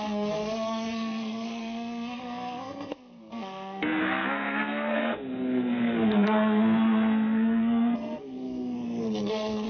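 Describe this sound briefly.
Hillclimb race car engines at full throttle, revving up and dropping back with gear changes, heard in several short clips cut one after another.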